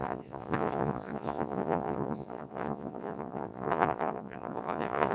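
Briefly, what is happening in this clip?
Wind buffeting the microphone in uneven gusts, with a person's voice talking indistinctly underneath it.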